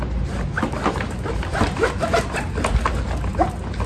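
A cloth rubbing and scrubbing over plastic tackle box trays in short strokes, with several short rising squeaks.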